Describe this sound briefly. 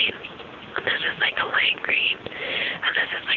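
A person whispering softly throughout, with a few faint clicks.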